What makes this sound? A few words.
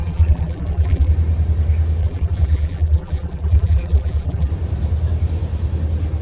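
diesel locomotive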